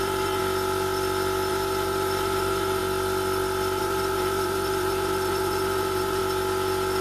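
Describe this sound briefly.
Electric air compressor running steadily, building air pressure toward 100 PSI to feed a leak-down tester.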